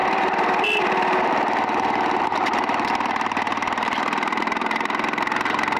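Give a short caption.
Motorcycle engine running steadily as the bike rides along a road.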